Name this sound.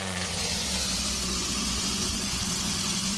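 dune buggy engine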